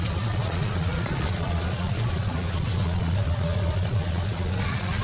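Steady outdoor background noise: a low rumble with a thin, steady high-pitched whine above it and a few faint clicks.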